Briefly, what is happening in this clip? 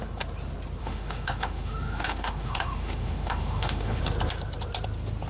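Scattered small plastic and metal clicks and taps as a screwdriver pries back the grey locking clips and the wiring plug is worked off a fuel injector, over a steady low hum.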